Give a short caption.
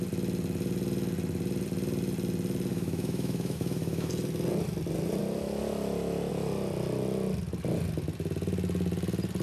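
Honda Monkey with a Takegawa 107 cc four-stroke single-cylinder engine, running through an OVER Racing exhaust. It holds mostly steady, with a few changes in engine speed.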